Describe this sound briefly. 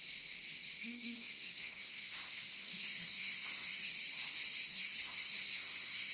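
Cicadas buzzing in a steady, high-pitched chorus.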